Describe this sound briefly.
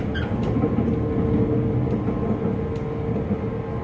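JR 485-series electric multiple unit running at a steady speed: a constant hum from its DC traction motors and gearing over the rumble of the wheels, with scattered light clicks from the rails.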